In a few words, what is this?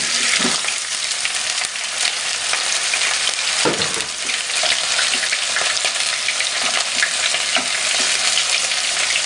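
frying food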